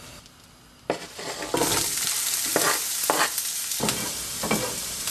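Sliced onions sizzling in butter in a frying pan, stirred and scraped with a wooden spatula in repeated strokes. The first second or so is quiet, then the sizzling comes in loudly near two seconds in.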